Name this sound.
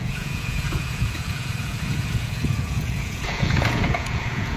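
motorcycle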